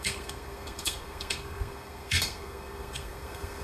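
Keys being typed on a computer keyboard: about six separate, irregularly spaced clicks, the loudest a little past two seconds in.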